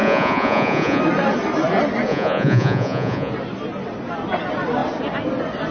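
A concert audience chattering, many voices talking at once. A man's voice briefly stands out from the babble about halfway through.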